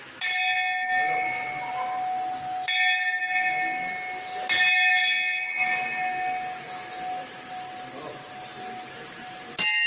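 Hindu temple bells struck by hand. One bell rings out three times about two seconds apart, each strike sounding on and fading, and a second, slightly differently pitched bell is struck twice in quick succession near the end.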